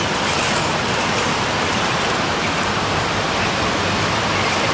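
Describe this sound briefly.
Steady rushing of flowing river water.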